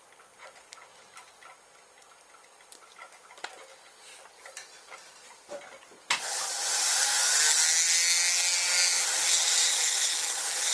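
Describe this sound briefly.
Flexible-shaft rotary tool grinding and shaping the band holder of a roller speargun, running at a steady speed in two long spells.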